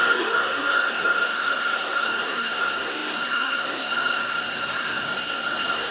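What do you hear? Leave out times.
Dell PowerEdge R740 server's cooling fans running flat out.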